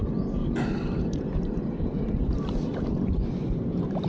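Shallow seawater sloshing and trickling softly around an arm that is digging into a burrow in the sandy bottom, with a few faint splashes.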